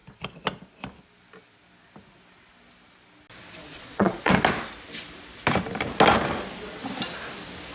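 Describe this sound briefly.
Rusty metal parts of an electric air blower motor (rotor, fan, end cover) being handled and set down in a metal tray.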